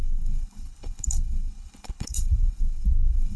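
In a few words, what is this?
clicks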